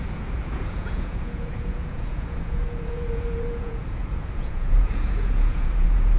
Sec., Zhongyang N. Rd., Beitou Dist. - trains through
MRT trains through, Sony PCM D50 + Soundman OKM II
Taipei City, Taiwan, 8 October 2013